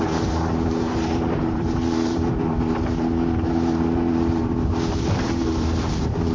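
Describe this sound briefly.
Small fishing boat's engine running steadily at cruising speed.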